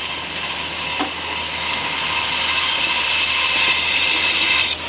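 Steady hiss with a high whine from assembly-line machinery or a power tool on the factory floor. It swells a little and cuts off abruptly near the end, with a faint tick about a second in.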